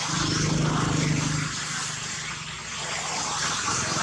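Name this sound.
vehicle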